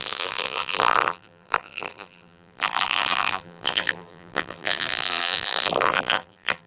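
Plastic toy knife cutting apart toy play-food fruit pieces joined with hook-and-loop (Velcro) strips on a plastic cutting board: four rasping tears, the longest about four and a half seconds in, with light plastic clicks between them.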